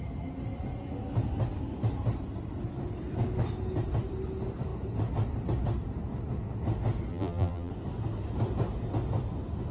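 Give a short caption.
Keio 8000 series electric train accelerating from a standstill.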